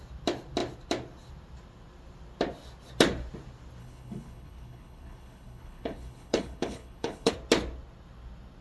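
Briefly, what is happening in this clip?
Chalk writing on a chalkboard: sharp taps and short scrapes of the chalk stick, coming in irregular clusters with short pauses between words.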